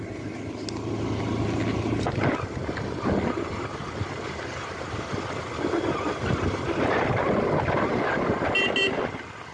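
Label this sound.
motorcycle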